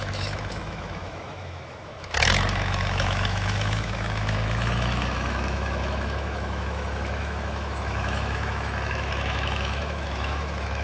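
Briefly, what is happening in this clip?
An engine running and revving up and down in steps.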